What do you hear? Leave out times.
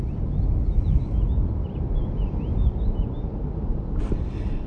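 Wind rumbling on the microphone.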